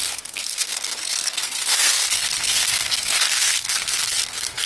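Aluminium foil crinkling and crackling as it is folded up by hand into a cooking parcel. The crinkling is irregular and gets busiest about halfway through.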